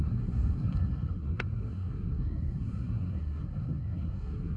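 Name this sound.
rumble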